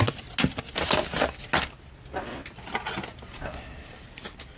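Trading cards being handled by hand: a quick run of sharp taps, clicks and rustles in the first two seconds, then only faint rustling.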